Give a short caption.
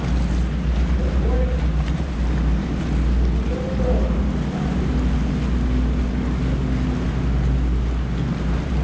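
Bass boat's outboard motor running at low speed, a steady low rumble, with water slapping the hull and wind buffeting the microphone.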